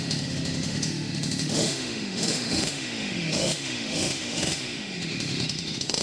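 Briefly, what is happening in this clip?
Two-stroke 52cc petrol brush cutter engine running.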